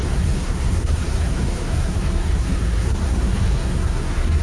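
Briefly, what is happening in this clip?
Steady low outdoor rumble.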